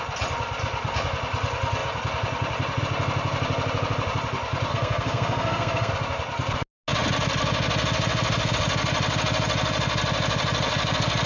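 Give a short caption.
A small engine running steadily at a constant speed, with an even rapid pulsing.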